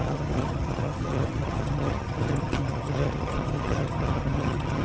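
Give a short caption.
Wind rushing over a racing cyclist's GoPro microphone at speed, with steady road and tyre rumble underneath.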